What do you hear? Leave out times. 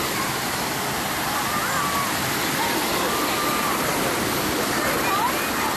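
Steady rush of water running and splashing down a sloping slab of bare rock in a shallow mountain stream, with faint distant voices of people playing in the water over it.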